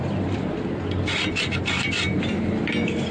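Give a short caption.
Pencil lead scratching on a steel square tube as a line is marked against a combination square, with the metal rule sliding and knocking on the steel.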